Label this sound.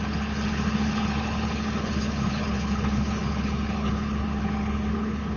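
excavator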